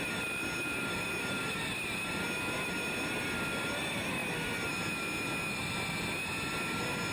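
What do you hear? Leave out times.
Isotov TV3-117 helicopter turboshaft engine in a modified pulling tractor, running with a loud rushing roar and a steady high whine.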